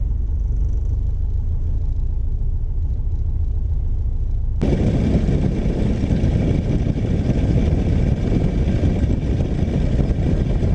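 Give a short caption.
The Piper Pacer's Lycoming O-290-D2 four-cylinder engine and propeller running steadily and loudly during the takeoff roll.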